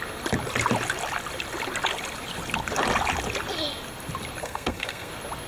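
Kayak paddle strokes: water splashing off the blades and the paddle knocking against the kayak, with one sharp knock near the end.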